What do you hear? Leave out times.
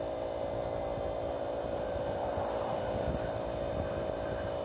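DeWalt 2.5-gallon battery-powered air compressor running with a steady hum while inflating a pickup truck tyre.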